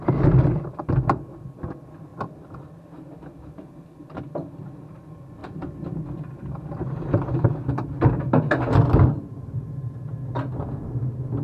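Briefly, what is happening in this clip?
Clicks, knocks and rattling of a Spitfire's cockpit canopy being unlatched and slid open.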